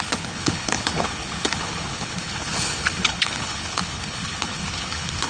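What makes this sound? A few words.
rain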